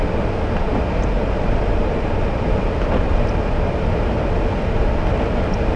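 Steady driving noise of a Hummer H3 cruising on a paved road: a constant low rumble of tyres, engine and wind.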